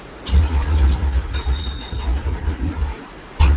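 A low rumble that starts about half a second in and lasts nearly three seconds, uneven in level, followed by a short thump just before the end.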